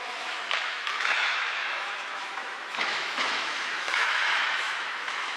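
Ice hockey play: skate blades scraping and carving the ice in swelling waves, with a few sharp stick or puck knocks, the clearest about half a second in.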